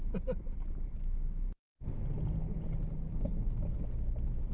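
Car engine running steadily at low speed on a rough, stony off-road track, with small rattles of the vehicle over the stones, heard from inside the cabin. The sound cuts out for a moment about two seconds in.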